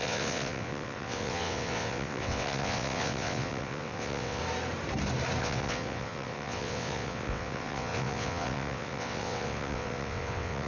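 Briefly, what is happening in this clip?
John Deere 1270G forestry harvester working, its diesel engine running steadily.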